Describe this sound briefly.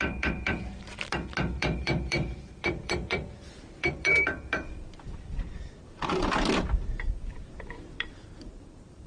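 Tools working the 9/16-inch axle shaft flange bolts on a Dodge Ram 3500 rear hub.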